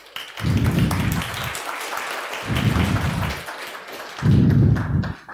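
Audience applauding at the end of a conference talk, a dense patter of clapping that dies away near the end, with a few low muffled thuds under it, the loudest late on.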